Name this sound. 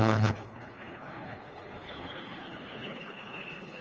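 rotary cannon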